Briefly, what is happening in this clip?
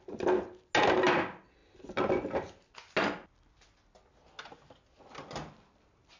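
Hand scraping on wood: a run of loud, separate scraping strokes.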